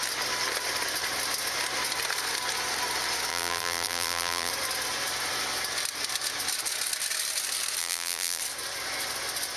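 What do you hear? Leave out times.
Industrial waste shearer-shredder system running loud and steady.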